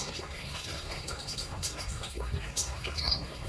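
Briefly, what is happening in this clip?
Caged konin giving several short, high chip notes spaced irregularly.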